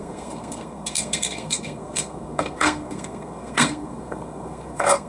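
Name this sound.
plastic model parts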